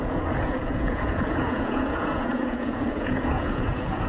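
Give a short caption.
Mountain bike rolling on a concrete road.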